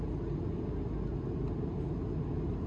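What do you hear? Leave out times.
Loud, steady cabin noise of an Airbus A220-300 airliner in flight, an even rumble and hiss without pauses.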